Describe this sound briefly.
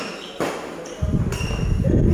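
Badminton rally in a hall.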